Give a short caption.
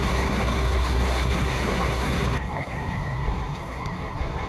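Abellio regional multiple unit moving slowly through the station.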